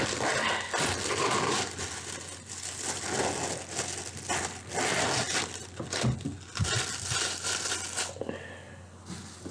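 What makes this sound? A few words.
plastic film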